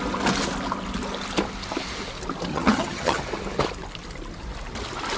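Seawater lapping and sloshing among concrete breakwater blocks, with a few scattered clicks and knocks.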